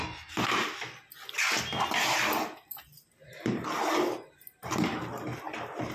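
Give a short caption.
A steel spoon stirring and pressing thick, stiffened corn-flour dough in a steel pot.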